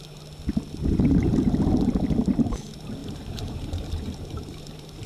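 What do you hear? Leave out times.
Scuba regulator exhaust heard underwater.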